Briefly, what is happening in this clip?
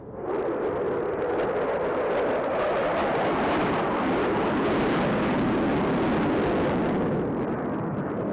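Eurofighter Typhoon's twin EJ200 jet engines, a loud, rumbling roar.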